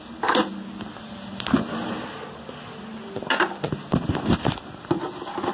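Modular power-supply cables with black plastic connectors being handled: a scattered series of light knocks and clicks, two near the start and a cluster in the second half, as the cables and connectors are picked up and put down.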